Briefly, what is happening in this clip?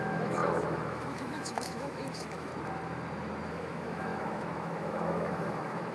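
Avro Lancaster bomber's four Rolls-Royce Merlin piston engines droning steadily as it flies past, with voices murmuring over it.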